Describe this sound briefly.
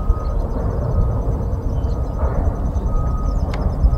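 Outdoor ambience: wind rumbling on the microphone.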